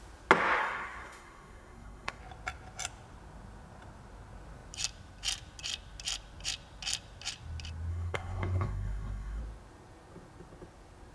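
Knurled metal nut of the soldering iron's screw-on cable connector being turned by hand onto the station's socket, giving a run of about eight small metallic clicks, roughly three a second. A short sharp handling noise comes about half a second in, and low knocks of the station being moved follow near the end.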